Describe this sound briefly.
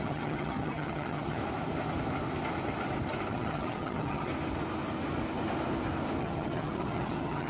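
Corn combine harvester running steadily as it cuts and threshes standing corn.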